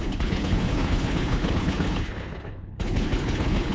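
Rapid automatic gunfire in two bursts. The first runs for about three seconds and dulls toward its end; the second starts abruptly right after it.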